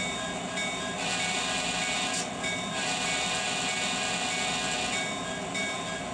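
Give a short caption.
SoundTraxx Tsunami sound decoder in an N scale Athearn F59PHI diesel model, playing locomotive sounds through its small speaker.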